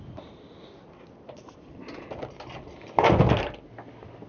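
A heavy boat battery being worked loose and hauled out of a console compartment by its strap: scattered knocks and clicks, then one loud clunk with a scrape about three seconds in.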